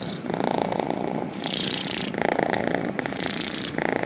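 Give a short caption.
Domestic cat purring steadily while being stroked.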